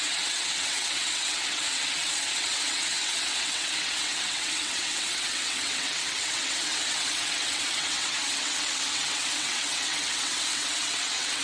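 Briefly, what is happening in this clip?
BOPP self-adhesive tape slitting machine running at a steady speed: a constant, loud whirring hiss.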